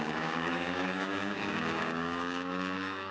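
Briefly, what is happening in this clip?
Several pit bikes' small single-cylinder engines revving hard as they lap a track, the pitch climbing and dropping again and again with the throttle as the bikes overlap.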